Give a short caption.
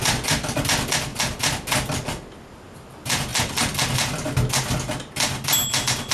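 1967 Olympia SM9 manual typewriter being typed on.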